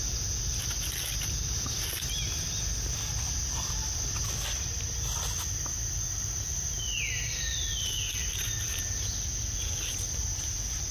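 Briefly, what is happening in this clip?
Steady high-pitched drone of insects.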